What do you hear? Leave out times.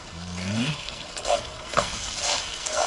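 Ackee and red herring sizzling steadily in a non-stick frying pan, with a utensil stirring and scraping against the pan in a string of short strokes.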